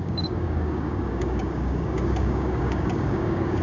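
A Canon PowerShot SX40 HS gives a short high beep about half a second in, then a few faint shutter clicks as it takes a three-shot auto exposure bracketing burst. A steady low rumble runs underneath.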